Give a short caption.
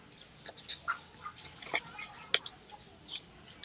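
A sheet of paper being folded and creased by hand.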